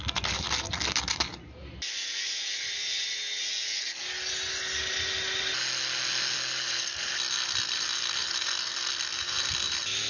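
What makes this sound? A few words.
angle grinder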